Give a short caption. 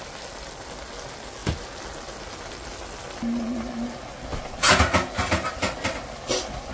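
Metal fork and spatula scraping and clinking against a stainless steel sauté pan as stir-fried pancit canton noodles, vegetables and meat are tossed.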